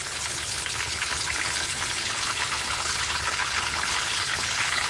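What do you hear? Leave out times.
Strips of eggplant deep-frying in hot oil: a steady sizzle made of many small pops.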